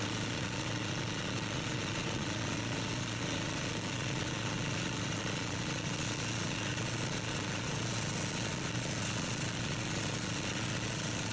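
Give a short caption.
Pressure washer running steadily with a constant hum while its wand sprays a jet of water against the car's body and wheel, rinsing off the soaked-on foam.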